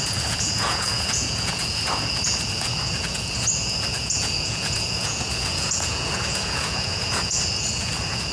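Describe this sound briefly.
Steady insect chorus, two unbroken high trilling tones held throughout, over a low steady rumble.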